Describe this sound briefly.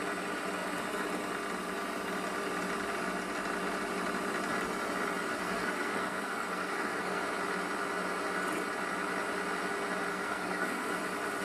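Warco WM180 metal lathe running steadily at speed, its chuck spinning a 12mm steel bar for turning, with a steady whine.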